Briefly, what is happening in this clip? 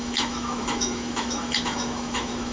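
Typing on the touchscreen keyboard of an HTC Droid Eris.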